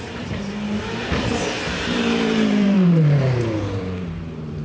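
A car accelerating past, its engine note swelling to a peak about three seconds in, then dropping in pitch and fading as it goes by and away.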